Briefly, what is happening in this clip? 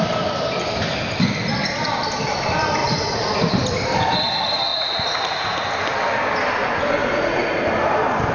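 Basketball game on a hardwood gym court: a ball dribbling and players' indistinct shouts and chatter, echoing in a large hall. Two short high-pitched squeaks stand out over the steady din.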